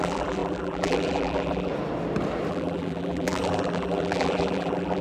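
Leather pelota ball struck bare-handed and smacking off the walls and floor of a left-wall fronton during a rally: several sharp cracks roughly a second apart, each ringing on in the hall.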